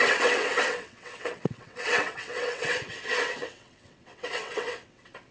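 Rustling and rubbing noises in several separate bursts, each lasting up to about a second, with a single sharp knock about one and a half seconds in.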